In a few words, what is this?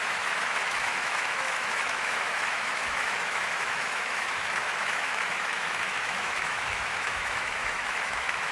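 applause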